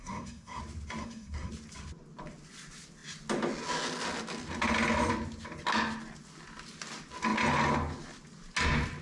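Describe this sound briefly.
Metal hand tools scraping and knocking against the brass fittings and coupling nuts of a water meter as they are fitted and tightened: about a dozen separate rubbing strokes.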